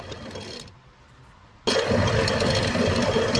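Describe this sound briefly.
Old Craftsman wood lathe running while sandpaper is held against the spinning maple cup: a steady rubbing hiss over the lathe's steady hum.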